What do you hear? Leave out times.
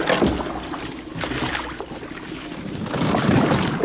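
A canoe being paddled and pushed through dense alder brush: leaves and branches rustling and scraping against the boat and paddler in irregular crackles and snaps, with paddle strokes in the water.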